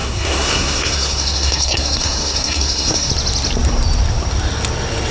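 A bird singing a high, fast, even trill for about three seconds, thinning into a faint steady high note, over the scattered pops of a wood fire crackling.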